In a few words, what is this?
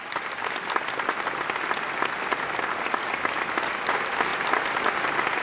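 crowd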